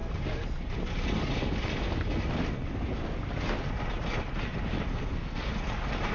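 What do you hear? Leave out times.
Steady engine and tyre noise from a vehicle driving slowly on a dirt road, with wind buffeting the microphone.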